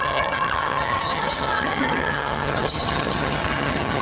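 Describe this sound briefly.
A basketball bouncing on a hardwood gym floor during play, with players' voices calling out and echoing in a large hall.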